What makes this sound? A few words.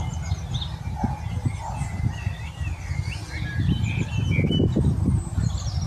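birds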